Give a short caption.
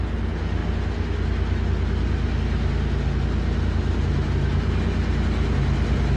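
Diesel locomotive approaching at the head of a passenger train: a steady low engine rumble that grows louder.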